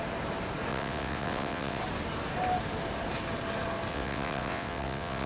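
Airport baggage carousel running: a steady mechanical rumble with a constant hum.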